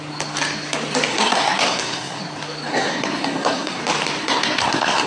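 Dancers' footsteps on a stage floor: shoes tapping, scuffing and stamping in quick irregular knocks, loudest between one and two seconds in, with faint voices in the background.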